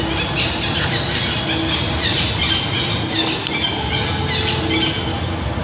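Outdoor ambience with many short, high chirps and squeaks scattered throughout, over a steady low background rumble, and one sharp click a little past halfway.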